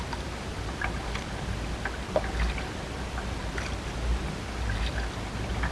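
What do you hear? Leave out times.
Double-bladed paddle dipping into calm water from a lightweight solo canoe: faint splashes and drips off the blades through the strokes, over a low rumble.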